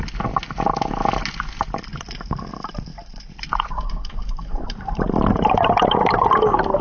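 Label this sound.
water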